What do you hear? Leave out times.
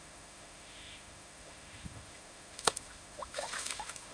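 Live fish splashing and thrashing in a plastic basin of shallow water, with hands sloshing in muddy water.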